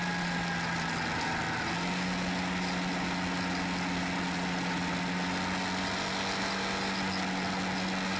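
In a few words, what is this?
quad engine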